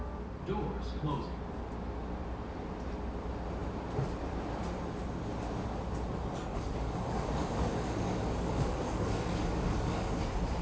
Logan Square, Chicago, IL, USA - CTA Blue Line train from Belmont to Western
Part of my morning commute on a Blue Line train beginning underground at Belmont CTA station, through the above-ground, elevated station at Western.
Tascam DR-40.
August 2012